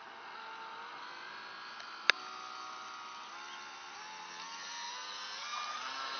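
Electric motor of a Syma Century RC speedboat whining as the boat gets under way, its pitch stepping up several times as the throttle is opened. A single sharp click about two seconds in.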